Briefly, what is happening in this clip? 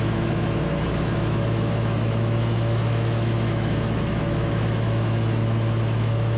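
Lawn mower engine running steadily under load.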